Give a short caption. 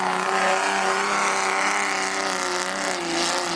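Off-road buggy engine held at high revs under full load as it climbs a steep sand hill.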